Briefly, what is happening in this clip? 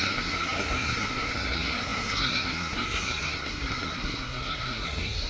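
Class 707 electric multiple unit pulling away down the line.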